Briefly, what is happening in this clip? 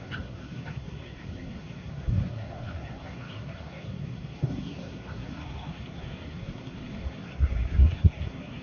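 Hillside nature ambience: many birds chirping and calling.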